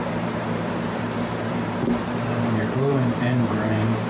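Steady low electrical hum and hiss of the workshop, with a single sharp knock about two seconds in, then a man's brief murmured voice near the end.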